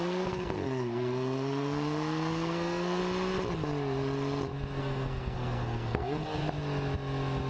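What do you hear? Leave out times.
Exhaust of a Porsche 991 Carrera heard right at the tailpipes under hard acceleration. First comes the 3.8-litre naturally aspirated flat-six, its pitch climbing steadily.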